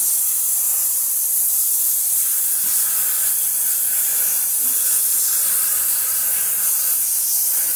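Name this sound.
water tap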